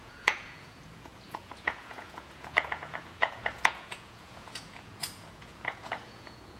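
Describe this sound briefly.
Hammer striking a pin punch to drive the split pin out of the reverse-gear shift fork in a manual gearbox: a series of sharp metallic taps at uneven spacing, some ringing briefly.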